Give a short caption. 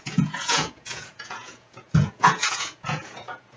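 A cardboard hockey card hobby box being opened and its wrapped card packs pulled out by hand: irregular rustling and crinkling with light knocks.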